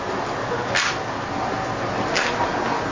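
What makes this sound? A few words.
packaging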